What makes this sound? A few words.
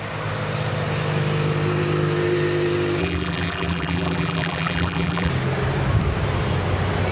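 engine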